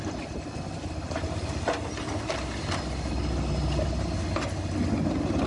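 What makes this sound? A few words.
garbage truck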